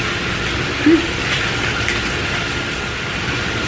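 Steaks sizzling steadily on a gas grill, with a brief pitched blip about a second in and a faint click near two seconds.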